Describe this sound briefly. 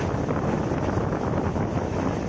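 Steady wind buffeting the microphone held outside a moving passenger train, over the continuous rumble of the coaches running along the track.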